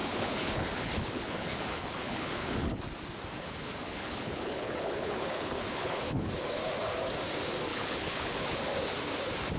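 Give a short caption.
Typhoon-force wind and driving rain blowing in strong gusts, with heavy wind buffeting on the microphone and a few low thumps.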